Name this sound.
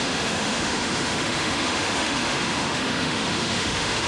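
freight train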